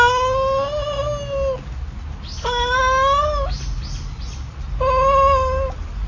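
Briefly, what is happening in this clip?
A cat meowing again and again: long, drawn-out meows.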